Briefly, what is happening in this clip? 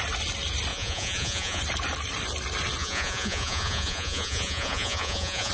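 A stream of water pouring steadily into a plastic tub of water, splashing and churning as otters play in it.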